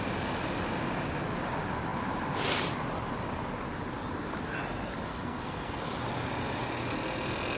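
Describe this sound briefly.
Road traffic of cars and motorbikes passing.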